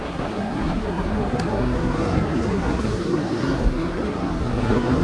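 Ocean surf breaking and washing over the rocks of a jetty, a steady rushing of water, with wind buffeting the microphone.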